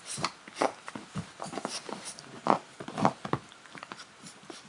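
Poodle puppy playing with a person's hand, making short, irregular sounds.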